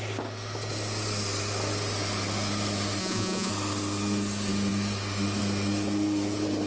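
A motor-driven machine running steadily with a low hum, its hiss growing louder about half a second in; a single click just before that.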